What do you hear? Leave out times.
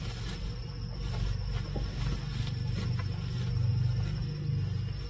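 A steady high insect drone, with rustling and knocking from green bananas being pushed into a woven plastic sack.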